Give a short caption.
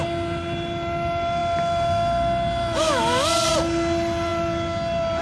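A 3D-printed RC hovercraft's motors and propellers whining steadily, revved up in short bursts.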